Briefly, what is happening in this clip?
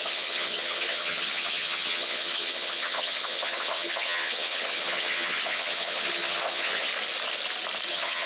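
Pabda fish sizzling as they fry in hot mustard oil in a kadai.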